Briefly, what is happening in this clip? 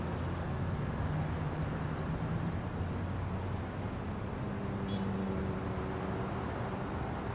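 Downtown city street ambience: a steady wash of traffic, with car and bus engines swelling and fading as they pass.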